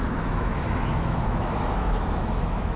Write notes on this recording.
Next to the reservoir, Traffic sound, Bird sound, Helicopter